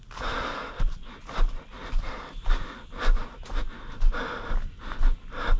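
A runner's heavy, rhythmic breathing, about one and a half breaths a second, with footfalls thudding on a rocky trail in a steady stride.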